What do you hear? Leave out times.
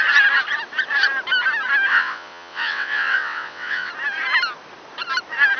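Greater white-fronted geese calling in quick, overlapping honks.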